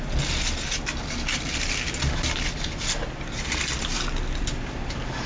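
Paper flowers and a twig vine wreath rustling and crackling as they are handled and pushed into place, with irregular small clicks and a sharper click near the end.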